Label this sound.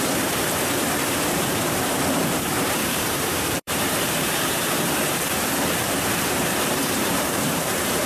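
rain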